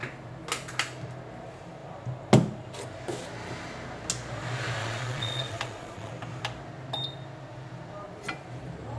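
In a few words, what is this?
hot air gun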